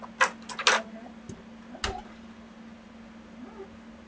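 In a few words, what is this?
pencil on paper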